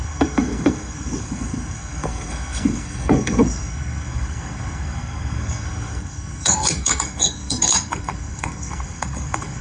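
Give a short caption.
Metal engine parts knocking and clinking as they are handled and fitted together by hand.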